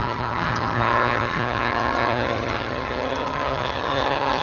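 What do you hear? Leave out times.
Engine of a radio-controlled scale model warbird running steadily in flight, its pitch bending down and back up as the plane passes.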